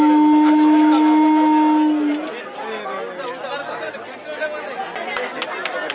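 A loud, steady, low horn-like tone held for about two and a half seconds, then trailing off with a slight drop in pitch, over crowd chatter. A few sharp clicks come near the end.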